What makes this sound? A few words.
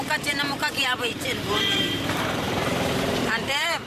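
voices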